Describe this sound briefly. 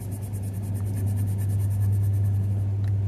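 Coloured pencil scratching lightly on hot-pressed watercolour paper in short, repeated shading strokes, over a steady low hum.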